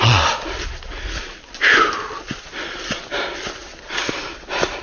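A hiker breathing hard while climbing, with a short voiced exhale near the start and a loud breath about one and a half seconds in, over footsteps on dry fallen leaves, about two steps a second.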